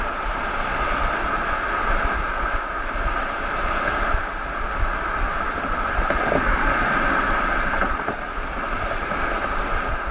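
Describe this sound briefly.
Steady road noise from a 2005 Mercedes-Benz E320 CDI turbodiesel sedan driving at highway speed, picked up by a microphone mounted outside the car: continuous tyre roar and wind rush.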